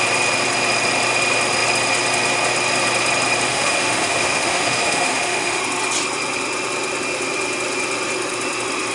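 Incinolet Carefree Deluxe incinerating toilet's blower motor running steadily, a constant hum with a high whine over it, easing slightly about five and a half seconds in.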